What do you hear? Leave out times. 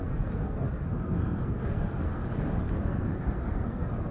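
Boeing 737-800's CFM56-7B jet engines during a go-around on a missed approach, heard as a steady, even rumble as the jet moves away, with wind on the microphone.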